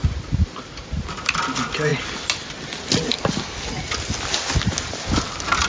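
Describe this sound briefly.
Barbed wire being handled and tied off at a wooden fence post.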